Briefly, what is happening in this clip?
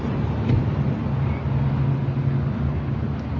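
Steady low rumble of a car or nearby road traffic.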